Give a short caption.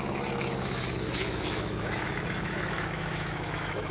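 Boeing P-26 Peashooter's Pratt & Whitney R-1340 Wasp nine-cylinder radial engine and propeller running steadily in flight.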